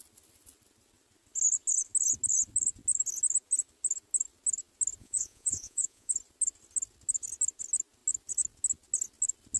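African pipit nestlings begging as the parent arrives at the nest: a fast series of thin, high-pitched cheeps starting about one and a half seconds in, several a second, thinning out a little toward the end.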